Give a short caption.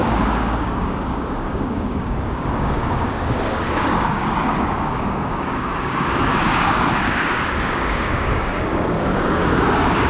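Road traffic at an intersection: cars passing one after another, each rising and fading, over a constant low rumble.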